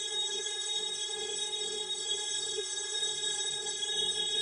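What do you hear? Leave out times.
Mitsubishi forklift's electric horn sounding one continuous, steady buzzing tone that does not change in pitch.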